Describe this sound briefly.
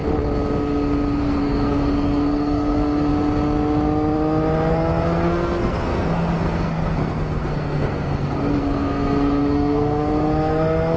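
Triumph Daytona 675R's inline three-cylinder engine accelerating through the gears on the move, its pitch climbing steadily in each gear and dropping back at each of several upshifts, over a steady rush of wind noise.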